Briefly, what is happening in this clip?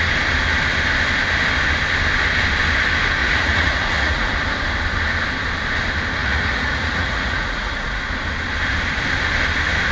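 Steady wind rush and road noise from a moving motorcycle, picked up by a camera mounted on the bike, with a low rumble underneath.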